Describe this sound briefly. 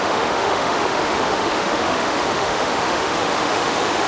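Wind blowing steadily through trees, an even rushing noise without distinct gusts.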